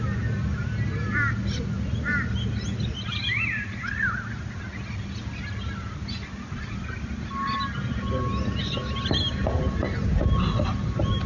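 Outdoor birds calling with short chirping calls through the first half. From about nine and a half seconds in, a run of thuds from a person's footsteps running across grass, growing louder as they come closer.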